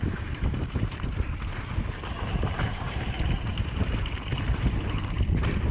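Wind buffeting the microphone: an uneven, gusty low rumble with a hiss over it.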